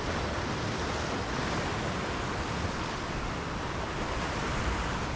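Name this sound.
ocean surf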